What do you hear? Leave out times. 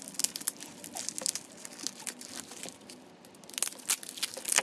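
Clear plastic packaging bag crinkling and tearing as hands work it open, a slow, fiddly job.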